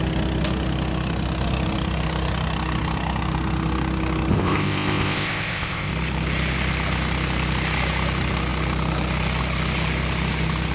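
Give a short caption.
DR Power lawn and leaf vacuum's gas engine running steadily while its wide intake hose sucks alpaca manure pellets off bare dirt.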